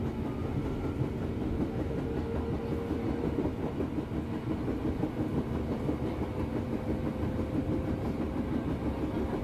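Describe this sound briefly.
Electric commuter train heard from inside the car while running between stations: a steady rumble of wheels on the rails.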